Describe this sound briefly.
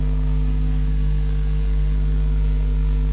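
Steady low electrical hum, a mains buzz made of several fixed tones, with nothing else heard.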